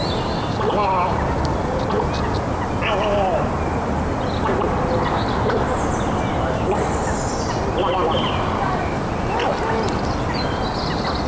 Atlantic Pond, Ballintemple, Cork, Ireland - Duck Dispute
I placed my recorder on the edge of the pond, facing the Island, and sat far enough away from it that the birds wouldn't be discouraged by my presence. The reverb is lovely on this side of the pond. There's some nice Moorhen and Egret sounds. A group of ducks had a spectacular fight. Two drakes hung around right next to the recorder afterwards and I was holding my breath hoping they wouldn't knock it in to the pond (which to my relief they didn't).
Recorded with a Roland R-07.
County Cork, Munster, Ireland, 27 April 2020